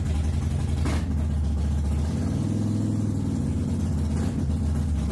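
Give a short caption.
Harley-Davidson Sportster 48's air-cooled 1200 V-twin idling steadily through Vance & Hines Shortshots pipes, on its first run after new exhaust studs were fitted.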